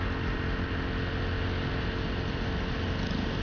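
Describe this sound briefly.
A motor scooter runs at steady speed along a road: a constant engine drone with wind rush on the microphone.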